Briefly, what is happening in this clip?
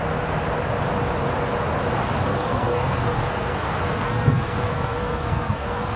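Two BNSF GE Dash 9-44CW diesel locomotives approaching at the head of a freight train, their engine rumble growing steadily louder.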